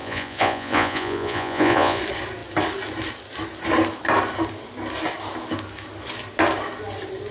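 A spoon stirring and scraping roasted grated coconut, shallots and whole spices around a metal frying pan, mixing in chilli and coriander powder, with irregular scrapes and knocks against the pan.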